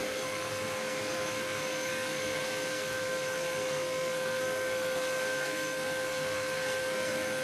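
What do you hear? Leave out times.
Vacuum cleaner running steadily.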